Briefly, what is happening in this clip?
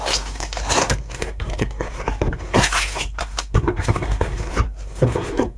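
Plastic wrapping being torn and crinkled off a cardboard box, with scattered clicks and taps as the box is handled.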